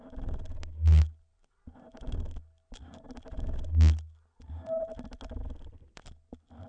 Teufelsberg, On top of his wine glass - On top of his wine glass
Wine glasses should never be filled more than half-way..
(Wine glasses, Dusan, Luisa, Me, contact microphones borrowed from John)
Germany, 5 February 2010